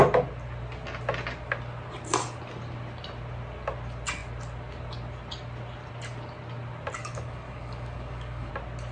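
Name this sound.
utensil clinks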